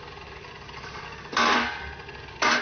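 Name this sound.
cut-off saw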